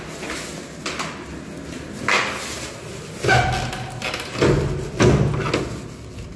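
Several knocks and clunks at uneven intervals, the loudest in the middle, with a brief squeak about three seconds in.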